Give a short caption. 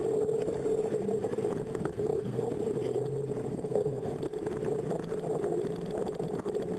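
Loud, even noise of a bicycle ride picked up by a camera on the handlebars: wind on the microphone and road rumble, with no single event standing out.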